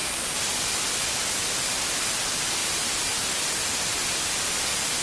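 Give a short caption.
Loud, steady static hiss that never changes, strongest in the high end, with no voice or other sound in it: the noise of a corrupted audio track.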